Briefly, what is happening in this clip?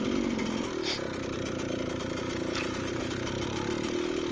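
KTM dirt bike engine running at low revs over rough, rocky ground.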